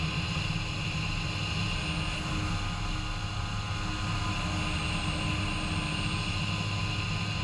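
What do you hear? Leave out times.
Kawasaki Ultra 150 jet ski's two-stroke engine running steadily at a slow cruise.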